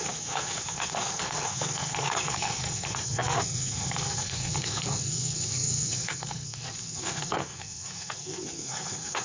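Hands squeezing and crushing gym chalk powder: soft crunching and crumbling with many small crackles and a couple of sharper snaps past the middle, over a steady hiss.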